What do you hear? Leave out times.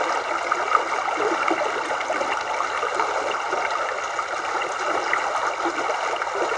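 Shallow river running over a rocky riffle: a steady babble of flowing water.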